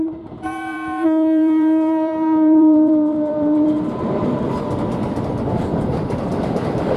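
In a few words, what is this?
train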